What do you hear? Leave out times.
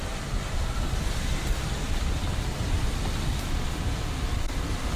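An SUV driving along a rough dirt track, heard from a camera mounted outside the vehicle: a dense low rumble of engine and tyres, with wind buffeting the microphone in irregular gusts.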